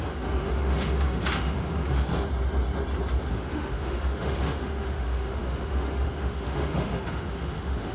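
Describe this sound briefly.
Hankyu electric train running, heard from inside the front car.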